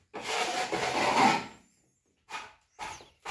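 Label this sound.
plastering trowel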